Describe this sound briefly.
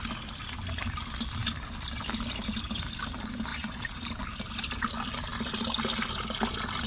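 Rainwater running along a shallow stone-lined roadside gutter and into a storm drain grate.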